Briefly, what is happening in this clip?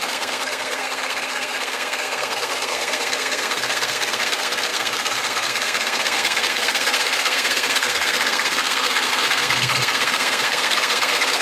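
Kia K900's 3.3-litre V6 GDI engine idling steadily under the open hood, heard up close with a fast, even, light ticking over the hum, typical of direct-injection fuel injectors.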